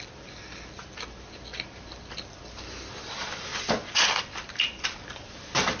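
Close-miked chewing of a fried chicken pakora. About three and a half seconds in comes crisp crackling as fingers pick through the pile of fried samosas and pakoras, and there are a few sharp clicks and another crunchy patch near the end.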